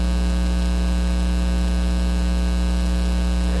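Steady electrical mains hum with a ladder of overtones, unchanging in level.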